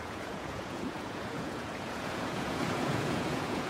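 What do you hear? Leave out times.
Small sea waves lapping and washing among rocks and stones at the water's edge: a steady hiss of water that swells and eases gently.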